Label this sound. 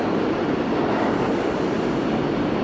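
subway train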